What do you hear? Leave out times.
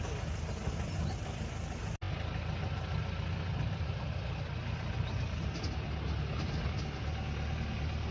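Jeep engine running at low speed over a rough dirt track, heard from inside the cab as a steady low drone with rattling.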